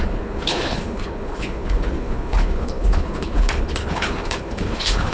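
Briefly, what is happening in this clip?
Irregular light clicks and knocks of someone moving about a small room with a wooden floor, handling things at the window and stepping barefoot.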